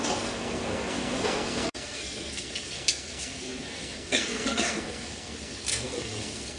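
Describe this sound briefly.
Indistinct voices with no clear words over laboratory background noise.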